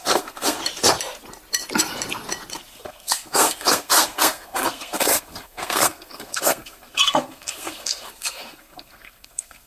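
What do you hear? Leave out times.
Close-miked eating sounds.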